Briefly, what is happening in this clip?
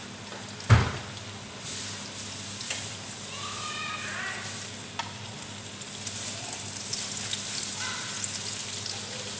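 Food sizzling steadily in oil in a frying pan, with a spatula clinking against the pan now and then.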